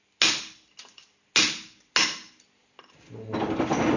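Hammer striking a hand chisel against a granite blank on a lathe, three sharp blows, the last two close together, chipping stone off the rough edge of a blank that was drilled off-centre.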